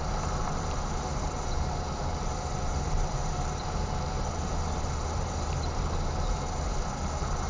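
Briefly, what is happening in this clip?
Car driving slowly along a rough dirt road.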